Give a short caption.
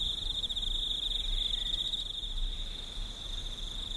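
Steady high-pitched insect chirring over a low rumble, slowly growing quieter.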